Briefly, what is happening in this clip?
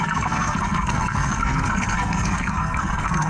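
Scuba regulator breathing underwater.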